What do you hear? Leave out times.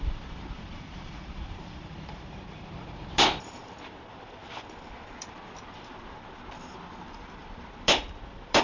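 Blacksmith's hand hammer striking red-hot steel bar on a steel post anvil, each blow a sharp clang.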